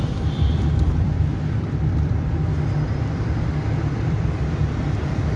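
Steady engine hum and road noise heard from inside the cabin of a moving Suzuki car.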